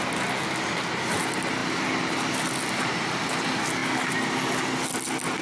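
A steady engine drone over outdoor background noise, with a few light clicks near the end.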